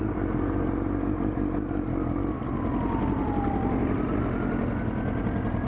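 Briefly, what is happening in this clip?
Emergency-vehicle siren in a slow wail.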